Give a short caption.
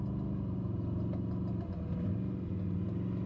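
ATV (quad bike) engines running, their pitch rising and falling with the throttle.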